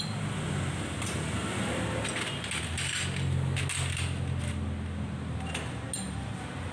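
Motorcycle clutch plates clinking against each other and the clutch hub as they are handled and fitted by hand: a scatter of light metallic clicks, the sharpest about three and four seconds in.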